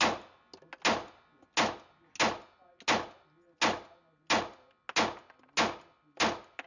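Springfield Hellcat 9mm pistol fired in a steady string of about eleven shots, roughly one every two-thirds of a second, each sharp crack followed by a short ringing echo off the indoor range lane.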